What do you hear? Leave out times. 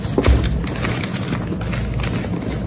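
Paper sticky-note pads and a spiral notebook being handled and slid on a desk.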